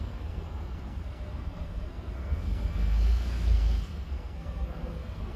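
A motor vehicle's engine running with a steady low rumble. A louder rushing swell comes about two and a half seconds in and fades about a second later.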